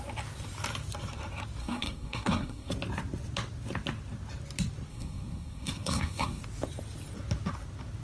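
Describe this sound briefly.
Multi-tool pliers snipping the excess tails off plastic zip ties: several sharp snaps spread out.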